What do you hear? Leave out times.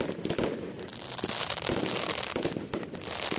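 Ground-level fireworks display: spark fountains spraying with rushes of hiss, broken by sharp bangs and cracks of effects firing.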